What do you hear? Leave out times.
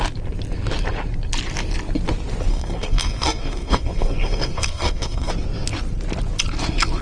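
A person biting into and chewing a romaine lettuce wrap, with many short, crisp crunches of the lettuce leaves.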